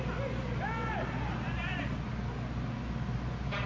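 Short, separate shouted calls from players on a football pitch over a steady low stadium background hum, with one sharp thud near the end.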